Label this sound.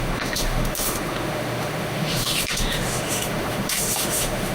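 paper peeling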